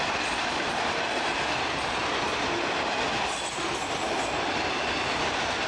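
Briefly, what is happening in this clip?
Freight train of enclosed autorack cars rolling past steadily, steel wheels running on the rails.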